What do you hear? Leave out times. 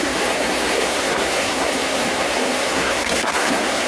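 Steady rush of flowing water, with a few brief knocks.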